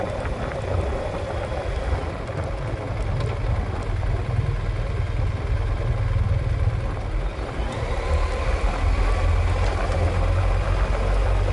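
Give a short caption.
Motorcycle engine running steadily while the bike rides a loose gravel track, with tyre noise from the gravel.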